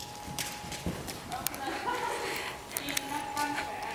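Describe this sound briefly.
Hoofbeats of horses walking on an arena surface, a loose series of dull knocks, with indistinct voices talking over them.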